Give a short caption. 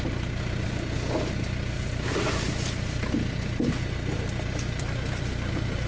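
A steady low engine hum, like a vehicle idling, with a few brief rustles and knocks as grape pickers work among the vines.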